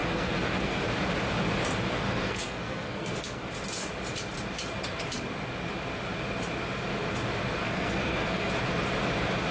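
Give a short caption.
Steady rushing kitchen noise like water running from a tap into a sink, with scattered light clinks and knocks.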